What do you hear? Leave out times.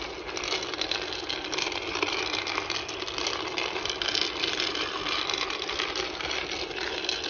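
Chulucanas white 'porcelain' cocoa beans tumbling in a cocoa-bean roaster's pan, swept round by its metal stirring paddle during a gentle 120 °C roast: a steady, dense clatter of small clicks, rolling like pebbles on a beach.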